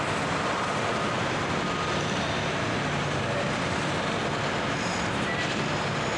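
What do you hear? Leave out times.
Heavy diesel construction machinery, a wheel loader among it, running steadily under load.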